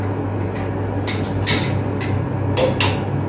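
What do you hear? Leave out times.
Metal hand tools and parts clinking and knocking irregularly against the bolted flange of a fire-pump valve during a leak repair.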